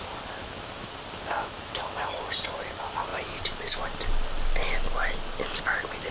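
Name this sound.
whispering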